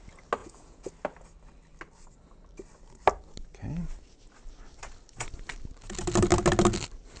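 Oil paintbrush being cleaned: scattered small taps and knocks, then from about six seconds in two bouts of fast rattling knocks as the brush is worked against its cleaning container.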